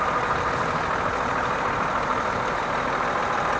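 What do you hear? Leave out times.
ERF EC11.38 Olympic tractor unit's Cummins M11 straight-six diesel idling steadily.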